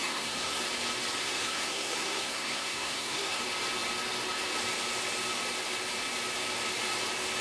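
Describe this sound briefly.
A Reliant 6x48-inch belt sander and a shop vacuum running together with a steady whine, while a fretboard held in a rocking radius jig is sanded on the 80-grit belt.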